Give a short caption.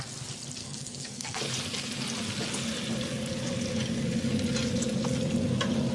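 Burger patties sizzling in a frying pan.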